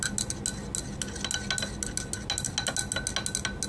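A stirring rod clinking against the inside of a glass beaker as a solution is stirred to dissolve: quick irregular light clinks, coming closer together in the second half.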